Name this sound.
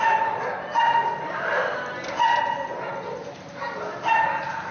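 dog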